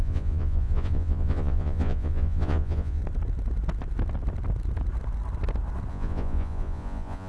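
Loud wind buffeting the microphone over the low rumble of a car driving along a road, with irregular gusty thumps throughout. It cuts off suddenly at the end.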